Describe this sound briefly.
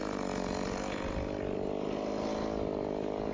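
Stihl two-stroke chainsaw cutting mango tree limbs, revved to full throttle in four bursts with the engine note sagging and wavering under load, dropping off briefly between cuts.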